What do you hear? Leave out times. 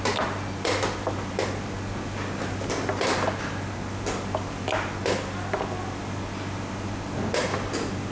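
Wooden chess pieces clacking down on a wooden board and chess clock buttons being hit in a fast blitz game.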